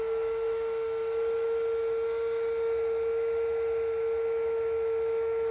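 Sea Eagle electric air pump running at a steady, loud, high-pitched hum as it pushes air through its hose into an inflatable catamaran pontoon.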